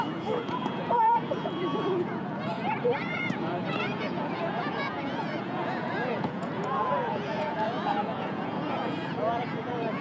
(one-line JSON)
{"title": "Rajpath, Rajpath Area, Central Secretariat, New Delhi, Delhi, India - 15 India Gate fields", "date": "2016-03-02 15:11:00", "description": "Sunday walk at India Gate fields", "latitude": "28.61", "longitude": "77.22", "altitude": "210", "timezone": "Asia/Kolkata"}